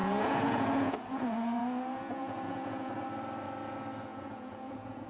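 Drag cars, led by a first-generation SEAT Leon hatchback, accelerating hard off the start line. The engine note climbs, drops at a gear change about half a second in, climbs again, and fades steadily as the cars run away down the strip.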